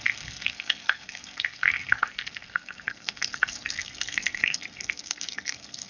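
Hot cooking oil in a frying pan crackling with many small, irregular pops, the fish just lifted out.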